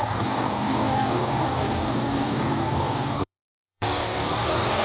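Monster truck engine running loud, then revving up with rising pitch after a cut to silence for about half a second, three and a half seconds in.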